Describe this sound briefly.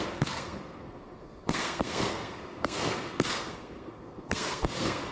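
Epic Fireworks 'Summer Time' 16-shot 200-gram consumer cake firing shot after shot.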